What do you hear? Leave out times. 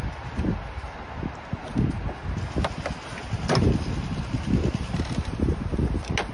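Hand tools and engine-bay parts being handled.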